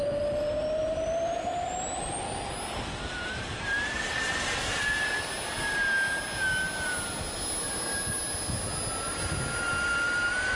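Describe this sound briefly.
Turbine engine of a CARF J-10 radio-controlled model jet in flight.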